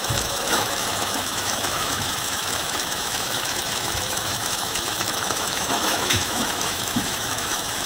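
Chicken drumsticks sizzling gently in oil in a clay tajine, a faint steady crackle, with a couple of soft knocks as vegetables are laid on top.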